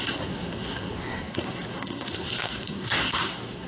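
Things being handled in an open refrigerator: a few light knocks and plastic rustles over a steady low hum.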